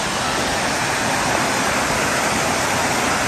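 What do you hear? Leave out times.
Mountain stream rushing over rocks with a small cascade.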